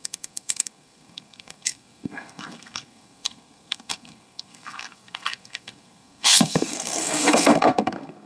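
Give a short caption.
Engine gear of a Dragoon Galaxy Beyblade being wound with its winder.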